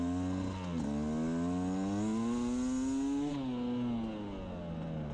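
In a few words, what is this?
dirt bike engine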